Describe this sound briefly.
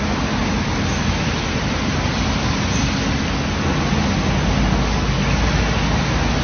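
Steady heavy rain falling, a constant even hiss, with a low rumble underneath.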